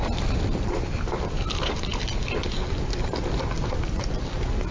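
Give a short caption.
A person biting and chewing a piece of chicken curry close to the microphone.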